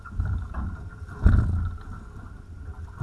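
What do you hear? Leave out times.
A small sailing catamaran under way at about six to seven knots: water rushing and slapping along the hulls, with a steady low rumble of wind and spray on the bow-mounted camera. A few sudden thumps of waves against the hulls.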